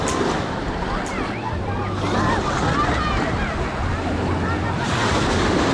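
Small waves washing up onto the sand at the water's edge, with a louder wash of surf near the end.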